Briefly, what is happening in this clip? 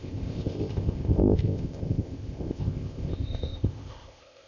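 Footsteps and rustling on dry straw mulch while a plastic watering can is handled.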